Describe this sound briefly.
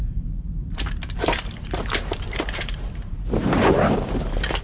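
Scattered short cracks and clinks over a steady low rumble.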